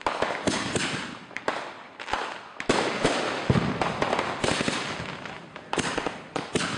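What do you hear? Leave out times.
Aerial fireworks going off close by.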